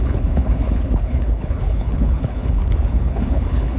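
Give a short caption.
Off-road vehicle driving slowly over a rutted dirt trail, heard from inside: a steady low rumble of engine and tyres, with scattered knocks and rattles as it bumps through the ruts.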